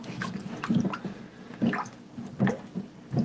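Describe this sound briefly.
Hands moving plastic-wrapped frozen salmon fillets in a sink of water.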